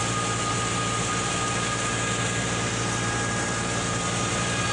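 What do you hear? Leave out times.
Fiat 640 tractor's diesel engine running steadily under load as it drives a wheat thresher, the engine and the thresher's drum sounding together as one continuous, even drone. The wheat being threshed is wet, which makes it heavy work for the engine.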